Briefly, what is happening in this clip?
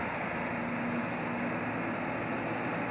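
Diesel engine of a logging truck with its trailer piggybacked, running steadily along the road. The engine note shifts in pitch a few times under a constant road and motor noise.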